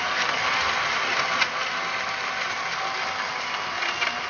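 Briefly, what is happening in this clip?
Electric countertop blender switched on and running steadily, blending a drink in its plastic jar. It starts abruptly as it is switched on and keeps an even pitch and level throughout.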